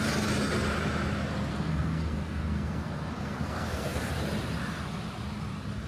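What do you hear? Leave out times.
Street traffic: vehicles passing on a road over a steady rumble.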